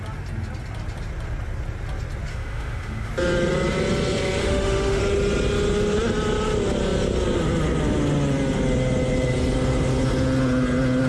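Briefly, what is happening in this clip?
Racing kart engine heard onboard, running at high revs.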